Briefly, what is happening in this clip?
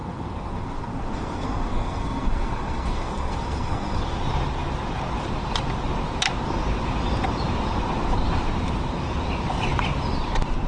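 Motor vehicle running: a steady low rumble under a noisy hiss, with a few sharp clicks scattered through.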